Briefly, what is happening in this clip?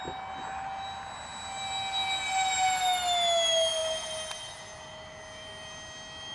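Whine of the Wings Maker J-10B RC jet's 70 mm five-blade electric ducted fan, driven by an outrunner motor, as the model flies past.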